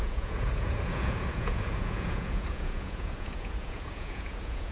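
Wind noise on the microphone over water splashing and lapping against a sea kayak's hull as it is paddled.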